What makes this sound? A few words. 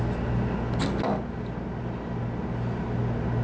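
hand tools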